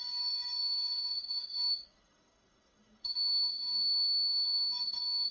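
A 12-volt alarm buzzer sounding a steady high-pitched tone, stopping about one and a half seconds in, then sounding again for about two seconds before cutting off. It is the alarm going off because the IR sensor no longer detects the purse in its place.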